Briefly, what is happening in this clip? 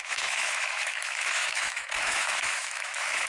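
Black plastic bag crinkling and rustling as it is pulled open around a coil of network cable, a steady run of small crackles.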